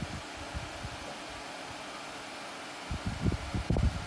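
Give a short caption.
A Dyson bladeless desk fan and a Status tower fan running on their high setting, giving a steady airy hiss.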